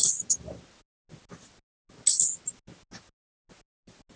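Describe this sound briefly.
Computer mouse clicking.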